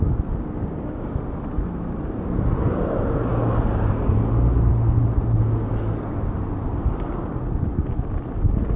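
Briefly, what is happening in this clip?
Street traffic.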